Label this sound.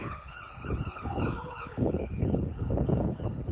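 balloon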